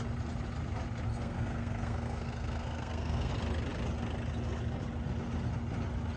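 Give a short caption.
Diesel engines of a JCB 3DX backhoe loader and a tractor working at a loading site, running steadily.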